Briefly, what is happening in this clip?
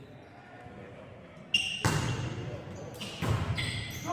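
A volleyball being hit in a large, echoing gym.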